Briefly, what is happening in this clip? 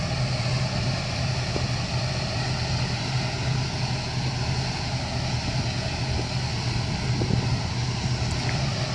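Tractor engine and the fan of a Munckhof three-row vineyard atomizer running steadily while spraying: a low engine hum under a strong rush of air.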